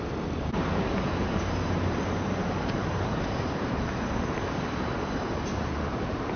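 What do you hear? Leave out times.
City street ambience of road traffic: a steady low engine hum under a general traffic noise.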